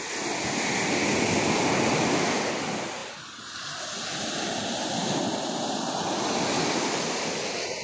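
Sea surf breaking and washing up a sandy beach in two long swells, the first peaking about one and a half seconds in and the second about six and a half seconds in, with a brief lull between them.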